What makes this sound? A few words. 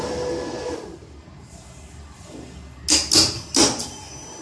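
contactor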